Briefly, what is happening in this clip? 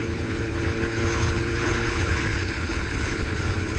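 Motorcycle engine running at a steady cruising speed, heard from on board with wind rushing over the microphone.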